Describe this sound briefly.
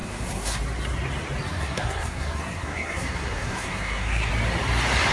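Outdoor garden ambience.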